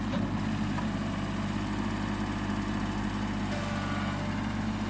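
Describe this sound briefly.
2001 New Holland TC18 compact tractor's three-cylinder diesel engine running steadily as the tractor drives.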